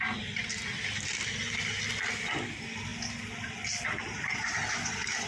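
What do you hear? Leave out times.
Sany SY135C hydraulic excavator's diesel engine running steadily under load, with repeated crackling and snapping of dry brush and cane stalks as its bucket pushes and rakes through them, in irregular bursts.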